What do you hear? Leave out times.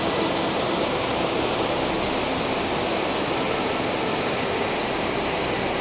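Whitewater river rapids rushing steadily: a constant loud hiss of fast-flowing water.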